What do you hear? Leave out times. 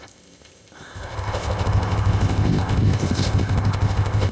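ATV engine idling steadily, with a few short knocks over it.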